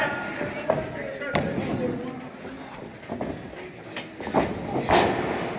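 Voices shouting in a large hall, broken by several sharp impacts in the wrestling ring. The loudest comes a little after five seconds in.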